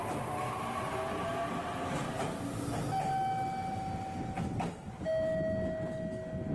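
An 817 series electric train pulling away, its motors whining up in pitch over the rumble of wheels on rail. Then a steady horn blast of about a second and a half, followed by a second, slightly lower blast.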